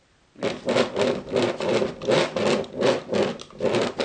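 Toy monster truck's paint-covered tyres rubbed back and forth over paper on a wooden easel, a regular scrubbing at about three strokes a second, starting about half a second in.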